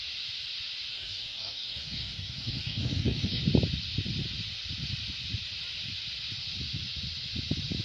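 Dense chorus of sparrows chirping in the trees, blended into a steady high shimmering hiss, with low rumbling on the microphone in the middle; the sound cuts off abruptly near the end.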